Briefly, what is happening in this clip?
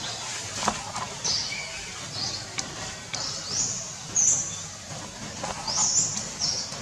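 Birds chirping.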